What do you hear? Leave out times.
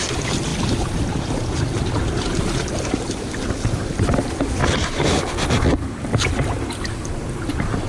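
Steady rush of wind on the microphone and flowing river water, with scattered knocks and scuffs of shoes and clothing as someone climbs over large riprap boulders.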